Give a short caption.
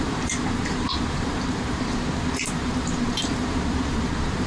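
Close-miked eating by hand: wet chewing and lip smacks from mouthfuls of rice and mutton curry, with fingers mixing rice into the gravy. Irregular short smacks and clicks over a steady low hum.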